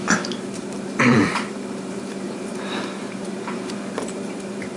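A short vocal sound from one of the men about a second in, a falling grunt-like sound, then quiet room tone with a faint steady hum.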